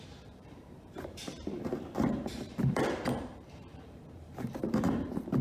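A wooden-handled poking tool punched through a paper template into a cardboard box. It makes a handful of sharp pokes at irregular intervals, the loudest just after two and a half seconds in.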